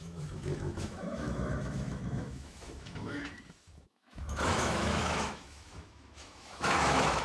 Stoppenberg, Essen, Deutschland - essen, bruch street, horse stable
Auf einem Reiterhof in einem Pferdestall. Der Klang der schnaubenden Heu essenden Tiere, Pferdeschritte auf dem Steinboden des Stalls.
Inside a horse stable on a horse barn.
Projekt - Stadtklang//: Hörorte - topographic field recordings and social ambiences
Essen, Germany, March 2014